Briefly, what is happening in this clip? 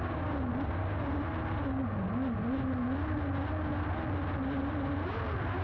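Kart cross engine heard from inside the cockpit, running hard.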